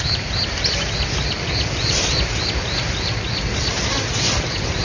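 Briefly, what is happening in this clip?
Grass and brush rustling and crackling as someone pushes through tall vegetation, with birds calling.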